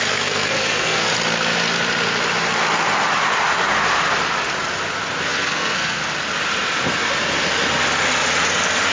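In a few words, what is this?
car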